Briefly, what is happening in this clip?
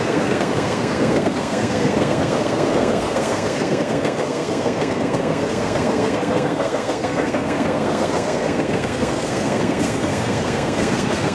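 Double-stack intermodal freight train passing at speed: steady rumble and clatter of the well cars' wheels on the rails.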